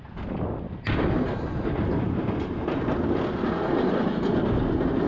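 Boss DXT V-plow blade coming down with a sudden loud bang a little over half a second in, then scraping across the driveway pavement as it pushes snow for about four seconds before stopping.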